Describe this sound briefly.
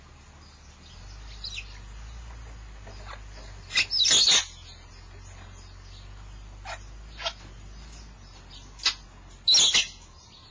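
African grey parrots calling.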